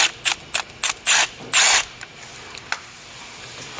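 Cordless electric ratchet running in about six short bursts, backing out the 10 mm bolt that holds the exhaust VVT solenoid on a 2.4L engine, followed by a single sharp click.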